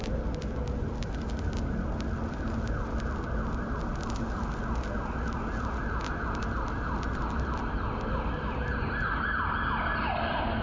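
Low rumbling background with the faint, repeated falling wails of a distant siren; one louder falling wail comes near the end. Scattered faint crackles sit over it.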